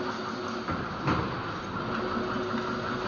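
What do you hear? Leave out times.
Automatic double-wire chain link fence machine running.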